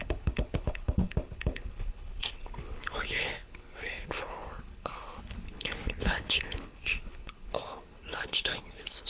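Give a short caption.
Close-miked ASMR whispering into a handheld microphone, breathy and unintelligible, with many short sharp clicks scattered between the whispers.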